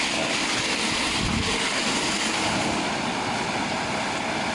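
Paddlewheel aerator churning and splashing the water of a saltwater fish pond: a steady rushing noise, with a brief low thump about one and a half seconds in.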